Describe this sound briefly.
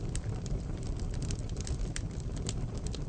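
Wood fire crackling in an open fireplace grate: frequent sharp crackles and pops over a steady low rumble.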